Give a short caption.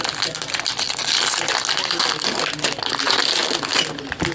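Foil trading-card pack wrappers crinkling and rustling as they are handled and opened by hand, an irregular crackle.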